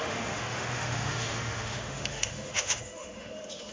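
Cordless power driver running steadily as it spins in the camshaft sprocket bolts, stopping about three seconds in, followed by a few light metal clicks.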